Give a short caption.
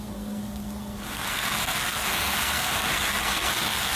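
Crepe batter sizzling steadily in a hot ceramic-coated frying pan over low heat, with a couple of short dropouts and a few light clicks.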